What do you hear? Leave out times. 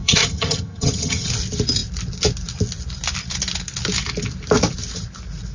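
Costume jewelry being handled: beaded necklaces, cords and small metal chains and clasps clicking and rattling lightly in scattered taps as they are untangled.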